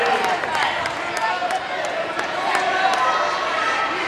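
Crowd chatter in a gymnasium: many voices overlapping at once, with scattered sharp knocks and clicks.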